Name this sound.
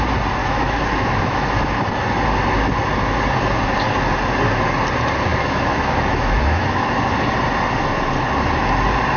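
car interior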